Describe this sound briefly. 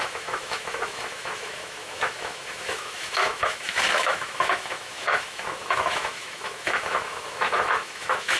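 Irregular scratchy rustling and light clattering from a battery-powered 'catch the mouse' cat toy: its wand sweeps under the nylon cover while cats pounce and paw at the fabric.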